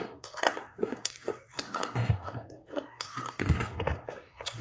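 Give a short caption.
Biting and chewing pieces of a fired terracotta pot (matki): a long, irregular run of sharp crunches as the clay breaks between the teeth.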